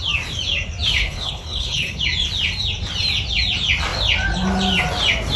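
Chicks peeping in a rapid, continuous run of short falling chirps, with a hen giving a short low cluck a little past the middle.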